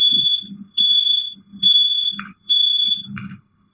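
Keeway Superlight 200 turn-signal beeper sounding in time with the flashing indicator, paced by a newly fitted flasher relay: four high-pitched beeps a little under a second apart. It stops near the end.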